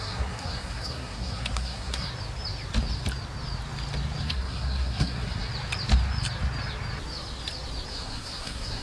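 A small bird chirping over and over, a quick steady series of short, high, falling chirps, over a low rumble with a few dull knocks.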